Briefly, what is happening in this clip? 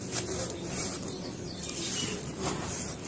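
Dry cement crumbled by hand and poured back onto the pile.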